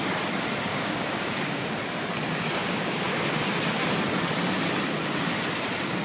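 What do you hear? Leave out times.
Surf breaking and washing over a lava-rock shoreline.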